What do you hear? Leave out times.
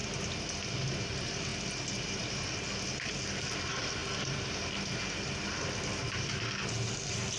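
Egg-coated chicken kebab patties shallow-frying in oil in a nonstick pan.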